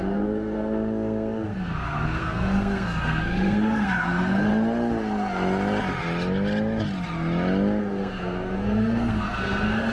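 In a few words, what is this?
drift car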